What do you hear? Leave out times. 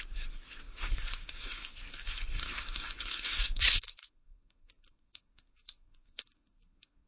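Wild Country Helm 1 tent's nylon fabric and stuff sack rustling and crinkling loudly as they are handled and unpacked.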